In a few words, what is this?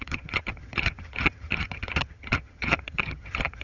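footsteps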